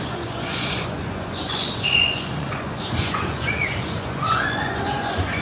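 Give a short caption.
Small birds chirping in scattered short calls over a quiet background.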